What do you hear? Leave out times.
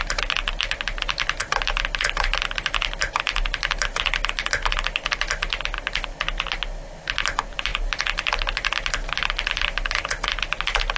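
Continuous typing on a Freya Ultra custom mechanical keyboard with factory-lubed Cupid linear switches and GMK keycaps.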